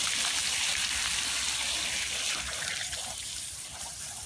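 Water hissing as it sprays up from an open sprinkler riser, fading away about two and a half seconds in as the spray stops.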